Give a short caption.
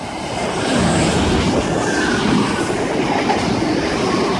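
NSW TrainLink diesel railcar trains running on the track. A departing train's running noise comes first.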